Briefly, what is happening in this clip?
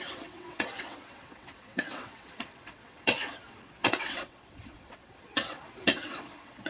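Spatula scraping and knocking against a black kadhai as shredded potato and egg fry is stirred.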